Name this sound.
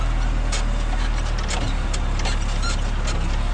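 telehandler engine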